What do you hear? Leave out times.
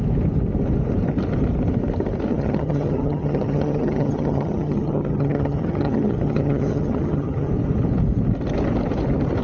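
Santa Cruz Megatower full-suspension mountain bike descending a gravel trail at speed: a steady rush of tyre noise and wind on the microphone, broken by short knocks and clatters as the bike hits bumps.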